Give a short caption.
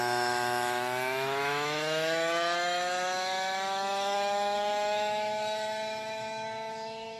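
Go-kart's small Goped two-stroke engine running hard as the kart pulls away.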